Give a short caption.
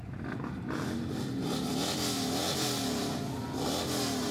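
Motorcycle engines running loudly, revved up and down a few times in quick swells.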